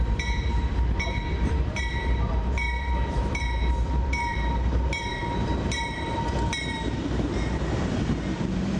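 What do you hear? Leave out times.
Diesel-hauled freight train approaching and passing close by.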